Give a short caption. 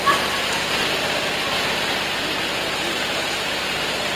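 Steady rush of flowing water in an outdoor bathing pool, with faint, brief voices of bathers now and then.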